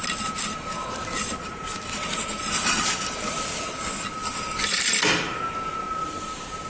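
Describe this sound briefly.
Miniature wooden guillotine released.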